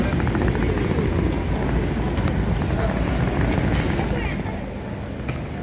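Ambience of a busy pedestrian street: many passers-by talking indistinctly over a steady low rumble of city noise.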